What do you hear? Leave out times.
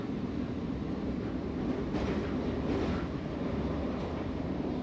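Moscow Metro 81-760/761 'Oka' train car running steadily at speed, heard from inside the car: a loud, even rumble of wheels and running gear with irregular sharp clicks from the wheels passing over rail joints.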